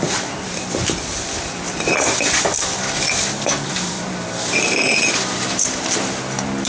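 Clay bricks knocking and scraping against each other and the brick paving as they are handled and set in place: a few sharp, irregular knocks and scrapes.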